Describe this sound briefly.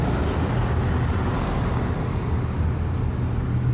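Car driving along a city street: a steady low engine hum under road and traffic noise.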